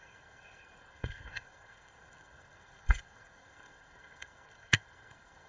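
Handling noise as a small fish is unhooked by hand right at a chest-mounted camera. There is a knock with a short rustle about a second in, a louder sharp knock about three seconds in, and another knock near five seconds.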